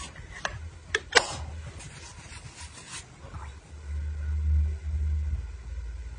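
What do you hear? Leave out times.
Clear plastic press-on nail case being handled.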